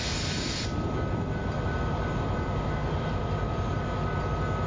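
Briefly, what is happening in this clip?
EMD SD59MX diesel freight locomotives running steadily, with two steady high tones held above the engine sound.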